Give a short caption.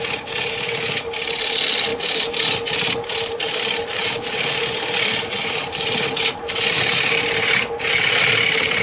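A wood lathe turning a large wooden blank, a hand-held turning tool rasping against the spinning wood in uneven strokes that swell and fade, over the steady hum of the lathe's electric motor. The sound cuts out briefly now and then.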